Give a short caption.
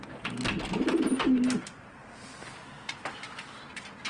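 Domestic pigeons cooing.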